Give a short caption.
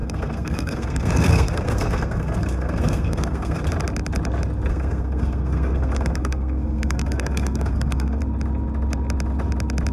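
Dennis Trident double-decker bus driving along, heard from the upper deck: a steady low engine drone with rapid rattling from the body and windows.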